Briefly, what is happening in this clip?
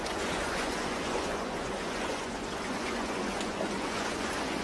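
Sea surf washing onto a beach: a steady rushing of waves.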